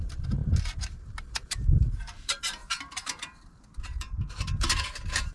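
Thin titanium panels of a folding wood-burning stove clicking and clinking as they are handled and unfolded, with many sharp clicks, some light metallic ringing near the end, and low handling thumps.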